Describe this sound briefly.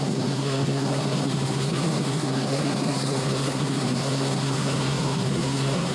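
Light helicopter in steady cruise flight, heard inside the cabin: the engine and rotors make a loud, unbroken drone with a constant low hum.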